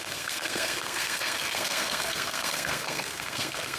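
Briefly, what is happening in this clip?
Rain pattering on forest leaves: a steady hiss scattered with many small drip clicks.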